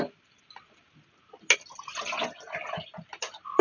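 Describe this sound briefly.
Kitchenware being handled: a handful of sharp knocks and clicks.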